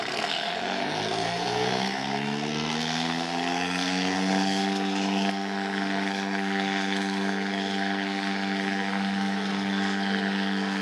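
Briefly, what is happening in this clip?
Antique tractor engine pulling a weight-transfer sled under load.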